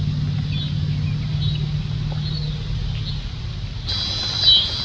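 A bird chirping over and over, short high calls roughly once a second, loudest near the end. Under it a low steady hum runs for about the first three seconds, then stops.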